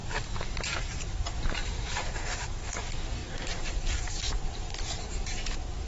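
Small paper cutouts being handled and slid into the clear plastic sleeve pockets of a journal page: light rustling of paper and plastic, with scattered soft ticks and scrapes.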